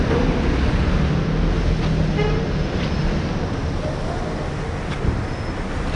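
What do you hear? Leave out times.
Street noise of traffic with vehicle engines running, a steady wash of noise with a low rumble that swells and fades.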